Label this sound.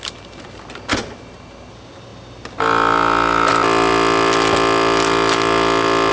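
vacuum sealer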